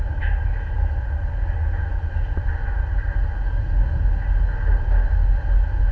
Stena Line, North Sea - up and down
metal steps on deck
26 August 2022